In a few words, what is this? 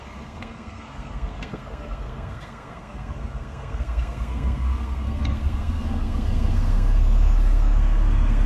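diesel engine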